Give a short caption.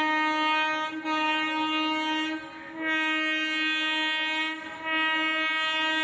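Locomotive air horn of an approaching Indian Railways express train, sounded in a long series of blasts on one steady note with short breaks between them. It is a warning for people near the track to keep clear.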